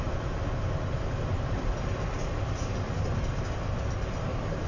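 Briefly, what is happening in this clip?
Hino Profia truck's diesel engine and road noise as it drives: a steady low rumble, with a few brief higher-pitched sounds over it.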